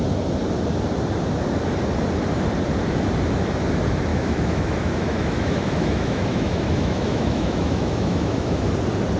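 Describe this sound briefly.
Ocean surf breaking and washing up a sandy beach.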